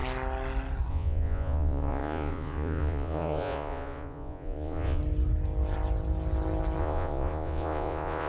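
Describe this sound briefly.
Pitts Special S2S aerobatic biplane's piston engine and propeller in display flight, its note sinking and rising over and over as it climbs, dives and tumbles.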